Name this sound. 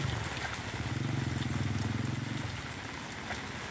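rain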